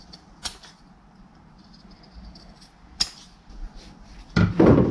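Seamstress shears cutting through a leather belt blank: faint crisp snips, and two sharp clicks about a second and three seconds in. Near the end comes a louder knock on the wooden workbench.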